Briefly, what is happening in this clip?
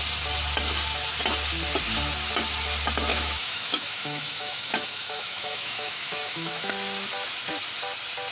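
June beetles frying in oil in a steel pot.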